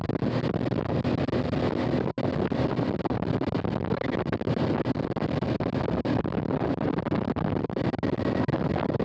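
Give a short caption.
Mercury EFI 40 hp outboard motor running steadily at speed under way, with wind buffeting the microphone.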